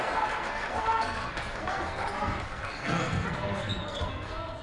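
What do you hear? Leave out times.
A basketball being dribbled on a hardwood gym court, sharp repeated bounces echoing in a large gym, with players and coaches calling out.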